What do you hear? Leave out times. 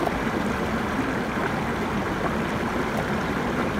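Mountain stream rushing and gurgling over rocks, a steady unbroken wash of water, with a few faint taps.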